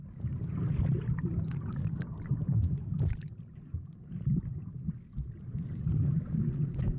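Muffled underwater sound picked up by a submerged camera: an uneven low rumble of moving water that swells and fades, with scattered sharp clicks.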